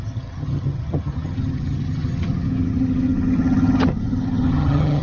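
Jeep Wrangler engine pulling under load on a muddy trail, its pitch rising slowly, then easing off near the end. About four seconds in a single sharp crack or crunch cuts through, the kind of unexplained crunch the owner is asking about.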